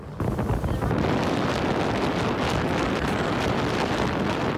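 Wind buffeting the microphone on a moving boat: a loud, steady rushing that comes up sharply about half a second in.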